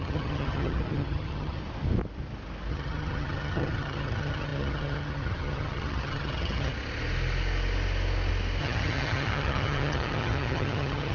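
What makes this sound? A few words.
traffic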